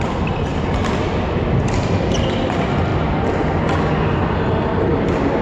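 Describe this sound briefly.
Badminton rally: sharp taps of rackets striking the shuttlecock and short squeaks of shoes on the court floor, over a steady background hiss from the large hall.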